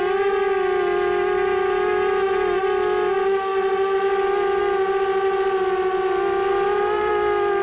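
Brushless motors and propellers of a 250-size FPV racing quadcopter whining steadily in flight, heard close from the drone itself. The pitch wavers slightly with throttle, dipping briefly about two and a half seconds in and again near the end, over a thin steady high whistle.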